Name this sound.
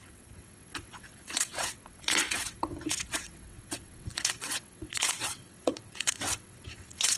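slime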